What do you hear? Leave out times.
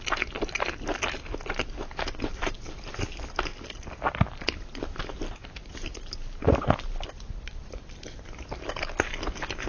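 Close-miked chewing and biting of cheese-topped baked spaghetti with sausage.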